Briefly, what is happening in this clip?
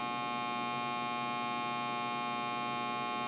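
Electric light buzzing: a steady electrical buzz on one unchanging low pitch with many bright overtones, holding level throughout.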